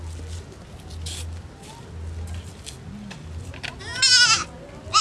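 Young goat (kid) bleating twice near the end, the first call wavering in pitch and the second shorter.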